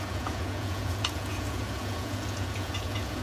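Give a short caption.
Chicken and onions frying in a pot: a steady sizzle with a few scattered pops, over a steady low hum.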